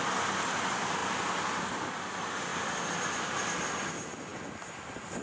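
CrossCountry Voyager diesel multiple unit passing at speed, a loud rush of wheel and air noise with a thin high whine, which falls away about three and a half seconds in as the train draws off.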